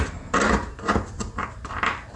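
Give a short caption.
Razor blade scraping old gasket residue off a motorcycle brake master cylinder lid.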